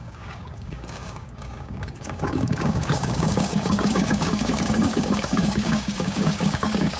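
Green engine coolant draining out of a disconnected coolant hose and splashing into a drain pan. It starts as a trickle and swells to a steady gush about two seconds in.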